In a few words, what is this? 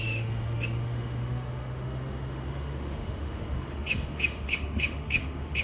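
grackle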